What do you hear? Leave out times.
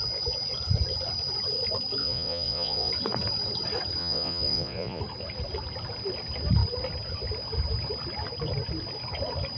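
Water trickling and splashing down the tiers of a stone garden fountain into its basins, a steady even flow. A steady high-pitched whine runs over it.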